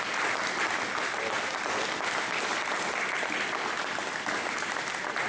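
Group of uniformed sea cadets applauding, a dense steady clapping that starts to die down near the end.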